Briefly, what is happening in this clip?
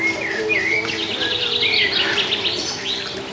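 Small birds calling with short chirps several times over a faint, steady low hum.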